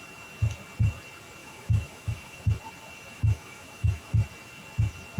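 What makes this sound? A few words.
thumps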